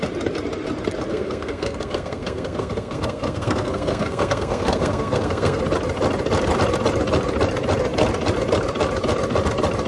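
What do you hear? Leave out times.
Miniature steam locomotive running steadily along its track, heard from the footplate.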